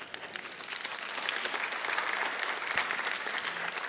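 Congregation applauding, many hands clapping, fairly faint, swelling over the first couple of seconds and then holding steady.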